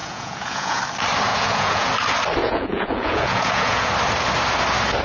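Skateboard wheels rolling over pavement, a steady rumble, with a couple of sharp clacks of the board about two seconds in.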